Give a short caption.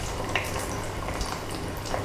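Fish-roe and gram-flour fritter batter frying in hot oil in a kadai: a steady sizzle with sharp crackles and pops scattered through it as fresh portions of batter go into the oil.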